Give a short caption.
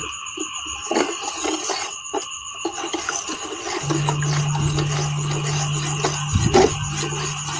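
Plastic spoon stirring urea into aqua regia in a plastic tub: faint scraping and small clicks against the sides.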